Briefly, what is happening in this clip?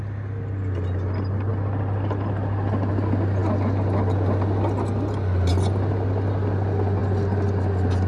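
Small crawler bulldozer's diesel engine running under load as it pushes dirt and rock, a steady low drone that dips briefly a few times, with short clanks over it.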